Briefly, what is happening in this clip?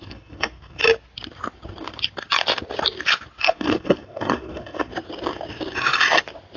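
Close-miked eating sounds.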